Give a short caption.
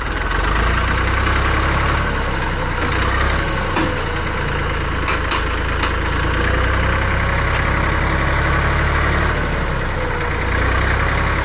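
Eicher 380 tractor's diesel engine running steadily while its hydraulics tip a heavily loaded trolley, with a wavering higher tone above the engine note.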